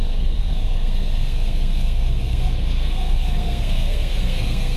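Car driving through shallow floodwater, heard from inside the cabin: a steady low rumble of engine and tyres, with an even hiss of water washing around the wheels.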